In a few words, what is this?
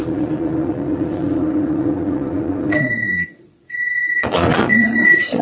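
microwave oven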